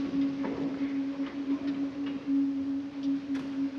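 A choir holding one soft, steady unison note, a plain held tone, with scattered small clicks and rustles from the hall.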